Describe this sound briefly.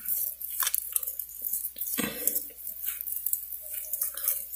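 Fingertips rubbing lotion into the skin of the cheek: faint, intermittent soft rubbing sounds.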